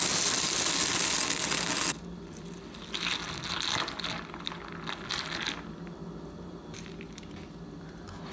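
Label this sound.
packaging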